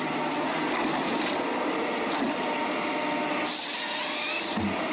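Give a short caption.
Forestry harvester working: its diesel engine and hydraulics run steadily as the harvester head grips, feeds and delimbs logs.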